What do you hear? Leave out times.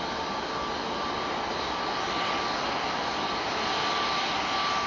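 Boeing 737-800's two CFM56-7B turbofan engines running at high power, a steady jet noise with a thin whine over it, heard from across the airfield as the airliner moves away down the runway.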